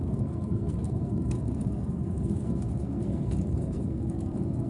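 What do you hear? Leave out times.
Scania Interlink bus driving at a steady pace, heard from inside at the driver's seat: an even engine and road rumble with a steady whine over it.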